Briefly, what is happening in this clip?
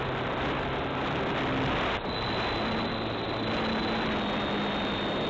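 A model airplane's motor and propeller heard from a camera mounted under the plane, with heavy wind rush over the microphone.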